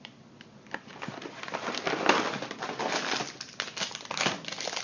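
A Bare Fruit cinnamon apple chips snack bag crinkling as it is handled, starting about a second in after a brief quiet moment, with irregular louder crackles.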